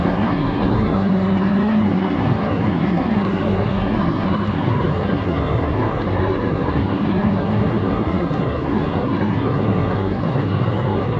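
Heavy diesel engine idling at the railway, a steady, unchanging drone with a strong low hum.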